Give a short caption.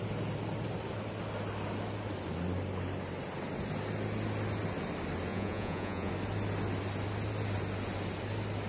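A small boat's motor running steadily with a low drone, under the wash of breaking surf and wind on the microphone.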